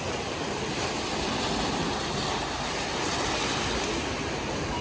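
Small waves washing up a sandy beach and swirling around concrete blocks and rocks at the water's edge, a steady surf wash, with wind buffeting the microphone.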